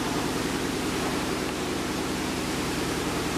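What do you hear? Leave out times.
Steady machinery noise: an even rushing hiss over a low, constant hum, unchanging throughout.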